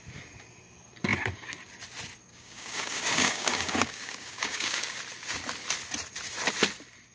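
Hands rummaging through belongings: rustling and crinkling that starts about a second in, with one sharp click near the end.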